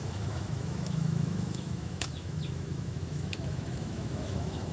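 Steady low rumble of outdoor background noise, swelling briefly about a second in, with two sharp clicks and a few faint bird chirps.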